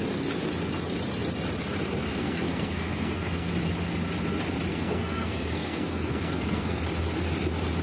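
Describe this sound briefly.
Backhoe loader's diesel engine running steadily with a low, continuous hum while the machine works mud with its front loader bucket.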